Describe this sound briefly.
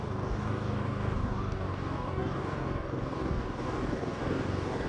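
Husqvarna 701 Enduro's single-cylinder engine running steadily while the bike is ridden along a dirt trail.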